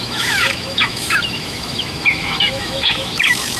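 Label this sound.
bird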